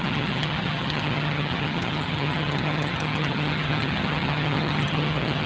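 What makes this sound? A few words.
ambient noise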